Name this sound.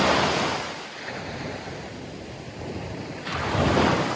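sea waves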